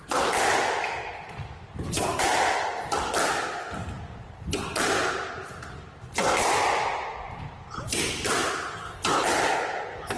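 Squash rally: a squash ball cracking off rackets and the walls about once a second, each hit ringing briefly around the enclosed court.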